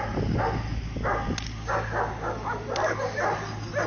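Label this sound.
dog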